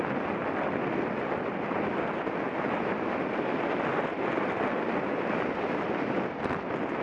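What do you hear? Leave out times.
Steady rush of wind across the microphone of a mountain bike rider's camera while riding, with a few faint clicks.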